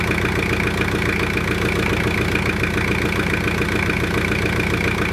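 Jeep Cherokee XJ's diesel engine idling steadily.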